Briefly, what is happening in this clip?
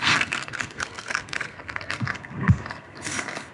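Crinkling and rustling of an earring display card and its packaging being handled, with irregular sharp clicks and taps as the earrings are taken off and placed in the jewelry box.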